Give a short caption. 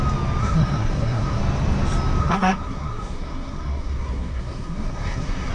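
Daewoo BF106 bus's DE08TIS diesel engine running at cruise with road noise, heard from inside the cab.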